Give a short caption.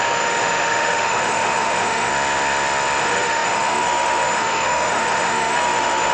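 Model airplane's motor and propeller heard from the onboard camera, a steady whine mixed with wind rush.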